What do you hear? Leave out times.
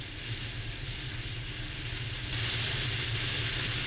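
Dual-sport motorcycle running at speed on a gravel road: a steady low engine hum with a hiss of wind and tyre noise above it. The hiss switches abruptly louder and quieter several times.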